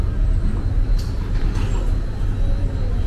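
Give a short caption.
Airport terminal ambience: a steady low rumble with faint voices of travellers in the background.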